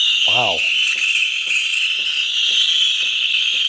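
Breville Barista Express (BES870XL) steam wand steaming a stainless jug of water: a steady, high-pitched hiss, ear piercing and really loud. A faint ticking about twice a second runs underneath.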